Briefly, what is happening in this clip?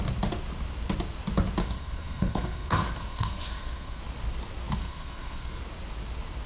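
Typing on a computer keyboard.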